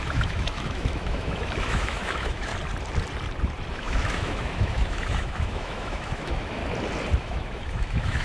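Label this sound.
sea waves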